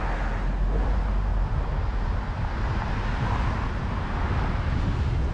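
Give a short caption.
Car driving slowly along a street in traffic: a steady low rumble of engine and tyres on the road that swells a little now and then.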